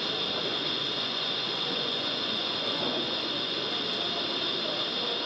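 Steady din of a busy exhibition hall, with a constant high hiss and no single sound standing out.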